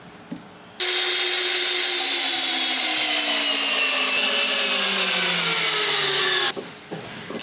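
Power drill starting abruptly about a second in and running under load for almost six seconds, its pitch sinking steadily as it works into the wood, then stopping abruptly, followed by a few knocks.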